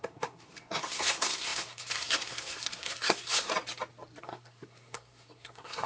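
Crinkling and tearing of small mystery-box packaging being pulled open by hand, a dense crackle lasting about three seconds, followed near the end by a few sharp clicks and taps.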